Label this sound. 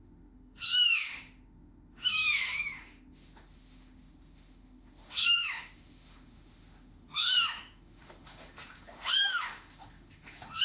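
kitten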